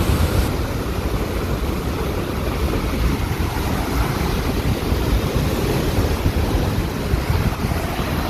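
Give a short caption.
Niagara River rapids rushing over the brink of Horseshoe Falls: a loud, steady rush of water, heaviest in the low end.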